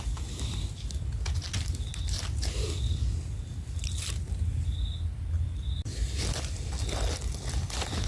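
Dry fallen leaves rustling and crackling under hands in scattered bursts as a mushroom is plucked from the forest floor and the soil around another is worked with a knife.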